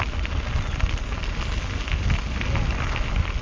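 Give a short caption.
Mountain bike rolling over rough ground, its tyres crackling with a dense run of small ticks, while a strong, uneven wind rumble buffets the microphone.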